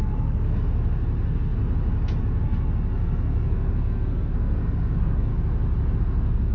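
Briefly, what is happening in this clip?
Fishing boat's engine running steadily while underway.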